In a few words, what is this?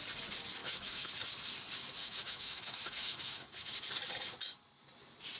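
cloth rubbing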